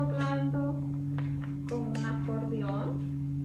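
A woman's voice in two short stretches, each about a second long, over a steady low hum. A few faint ticks fall between the two stretches while paper is being folded.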